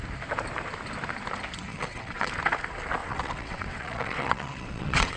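Mountain bike running fast down a rocky dirt trail: tyres crunching over gravel and the bike rattling over bumps. There is a heavy thud about five seconds in as it rolls over a wooden slatted ramp.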